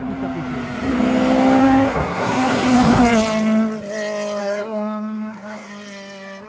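Rally car at full throttle, approaching and passing close by. Its pitch drops as it goes past about three seconds in, then the engine revs on and fades as the car pulls away.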